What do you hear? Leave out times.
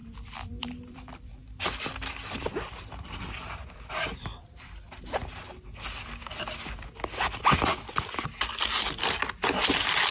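Paper and thin plastic packaging crinkling and rustling as it is handled and unwrapped, with scattered small clicks and taps.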